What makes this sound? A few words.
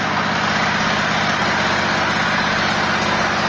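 motorcycle engine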